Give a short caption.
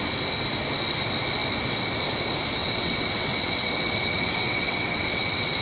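Steady chorus of night insects, a continuous high-pitched drone at several pitches over faint hiss.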